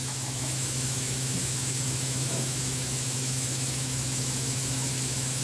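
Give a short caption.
Chopped tomatoes and onions cooking in a frying pan on a gas burner: a steady hiss, over a steady low hum.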